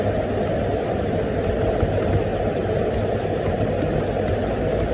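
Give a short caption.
Typing on an HP laptop keyboard: an irregular run of quick key clicks over a steady low room noise.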